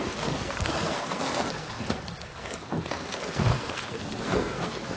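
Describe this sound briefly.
Muddy water sloshing and splashing around an African elephant's legs and trunk as it moves about in a water hole, with wind rushing on the microphone.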